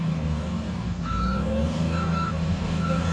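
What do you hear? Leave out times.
Hitachi ZW310 wheel loader's diesel engine running under load.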